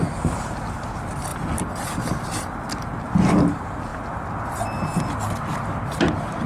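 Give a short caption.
Scattered knocks, thuds and scrapes from a snapping turtle carcass being cut apart with a knife and its pieces handled on a plastic truck-bed liner, over a steady background hiss.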